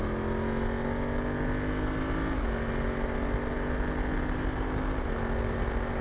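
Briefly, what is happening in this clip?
BMW F 750 GS parallel-twin engine accelerating under open throttle, its pitch climbing steadily.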